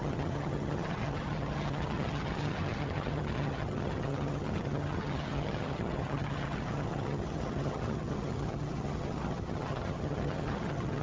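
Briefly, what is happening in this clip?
Wind buffeting the microphone at highway speed, about 65 mph on an electric motorcycle: a loud, steady rush with a heavy low rumble and no engine note, swelling briefly a few times.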